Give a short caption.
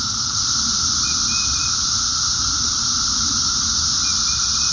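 Chorus of Brood X 17-year periodical cicadas (Magicicada): a steady, loud, high buzzing drone over a lower steady hum.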